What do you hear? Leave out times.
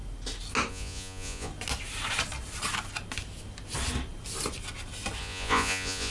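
Sheets of cardstock being shifted, folded and pressed flat by hand on a tabletop: soft rustling and scraping with scattered sharp taps and snaps of the card.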